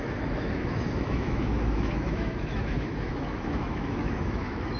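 Diesel city bus engine running close by in street traffic, a steady low rumble.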